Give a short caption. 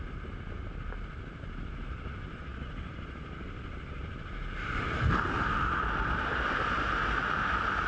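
Engine drone and door wind inside a small propeller jump plane.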